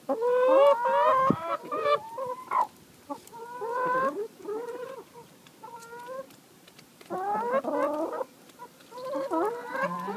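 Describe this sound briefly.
Several brown hens clucking and calling in repeated bouts, crowded close while they peck grain.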